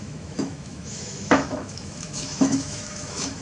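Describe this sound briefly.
A hand squishing and kneading sticky, milk-wet yeast dough in a glass bowl, with a few sharp knocks of the hand against the glass.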